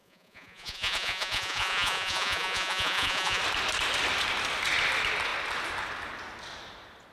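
Audience applauding, starting about half a second in and fading out near the end.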